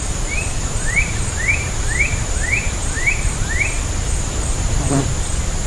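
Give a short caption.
Outdoor ambience: a steady high-pitched drone of insects over a low wind rumble.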